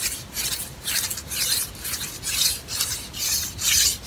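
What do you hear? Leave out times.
Hand-drill friction fire: a mullein spindle twirled back and forth between the palms, grinding into a yucca hearth board.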